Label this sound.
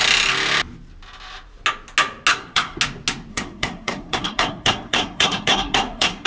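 hammer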